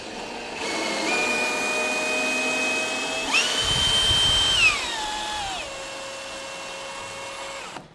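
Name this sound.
drill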